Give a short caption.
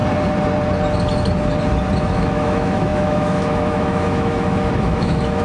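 Inside a 2000 NovaBus LFS city bus: the drivetrain and road noise make a steady low rumble, with an unchanging whine of several tones held at the same pitch throughout. A few faint rattles tick over it.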